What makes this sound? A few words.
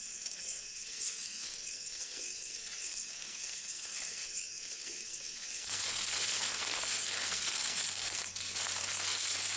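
aluminium foil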